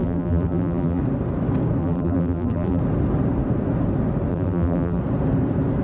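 Cabin noise of a jet airliner in flight: a steady low rumble that does not change.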